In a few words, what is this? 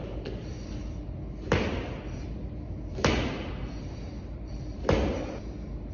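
footsteps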